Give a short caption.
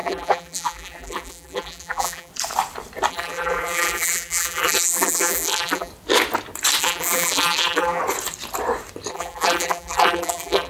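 Close-miked eating sounds: a person biting and chewing food, with many small wet clicks and crunches.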